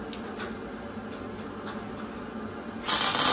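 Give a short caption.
Arc welding on a steel link tab at the axle housing.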